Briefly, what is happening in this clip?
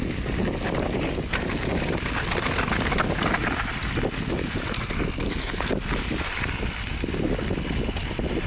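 Wind buffeting the microphone while a mountain bike rolls over a rocky dirt trail, with many small knocks and rattles from the tyres and bike running through the steady rush.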